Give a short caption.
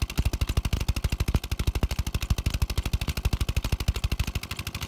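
Water gushing from a tube-well outlet pipe and splashing hard onto a motorcycle and into the channel, a dense, fast-beating splash.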